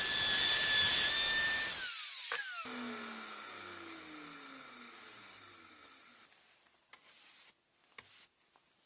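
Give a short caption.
Handheld router with a 3/4-inch straight bit cutting a dado for T-track in plywood.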